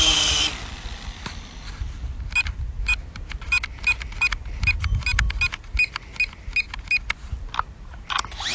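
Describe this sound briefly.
Small drone's electric motors and propellers whining, heard through its onboard camera.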